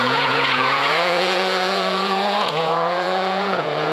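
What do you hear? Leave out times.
Škoda Fabia R5 rally car engine on the throttle as the car slides through a tight hairpin.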